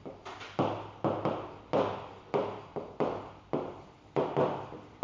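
A stylus writes on the screen of an interactive touchscreen whiteboard: a run of short taps and scratches, roughly two a second, as the words are handwritten.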